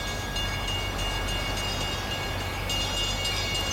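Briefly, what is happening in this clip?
Metro-North GP40FH-2 diesel locomotive approaching from a distance: a low steady rumble that slowly grows louder.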